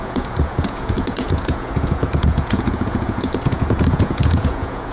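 Typing on a computer keyboard: a run of quick, irregular keystrokes that stops shortly before the end.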